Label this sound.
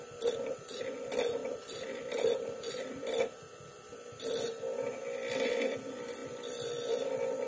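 bench grinder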